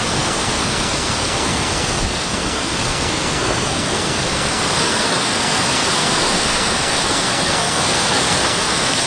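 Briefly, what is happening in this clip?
Waterfall rushing.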